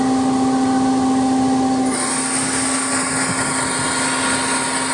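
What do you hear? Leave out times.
Steady machinery running with a constant low hum from the Sany crane's engine and air-conditioning compressor.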